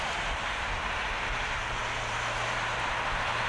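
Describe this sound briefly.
Steady jet roar from a Boeing 777-300ER's GE90-115B engines as it comes in to land, with wind buffeting the microphone.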